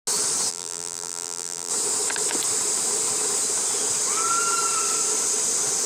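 Steady, high-pitched drone of a summer insect chorus. A few sharp clicks come a little over two seconds in, and a short whistle-like call that rises and then holds comes about four seconds in.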